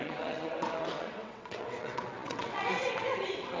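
Indistinct chatter of several people in a gym hall, with a few light taps.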